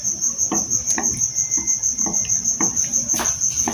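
Wooden spoon stirring liquid in a plastic bowl, knocking against the bowl about twice a second. A steady high-pitched pulsing trill runs underneath.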